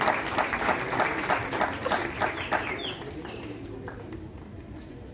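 An audience applauds a correctly spelled word. The clapping is loudest at first and dies away about three seconds in.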